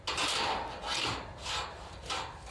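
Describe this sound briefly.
Inspection camera head and push cable scraping and knocking along the inside of a rigid metal dryer vent duct as it is fed in. The sliding scrapes come in irregular bursts.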